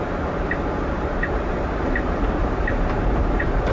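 Tesla turn-signal indicator ticking in the cabin, a light click about every three-quarters of a second, six in all, as the self-driving car signals a turn at the intersection. A low, steady cabin hum runs underneath.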